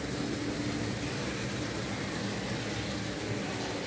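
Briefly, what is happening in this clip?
Märklin H0 model trains running on the layout: a steady rumble of wheels on the track with a faint motor hum.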